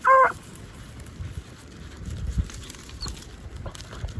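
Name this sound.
beagle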